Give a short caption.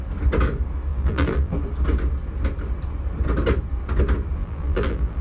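Hankyu 3300-series electric commuter train running at speed, heard from inside a car.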